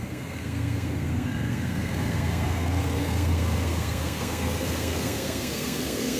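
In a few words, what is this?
subway train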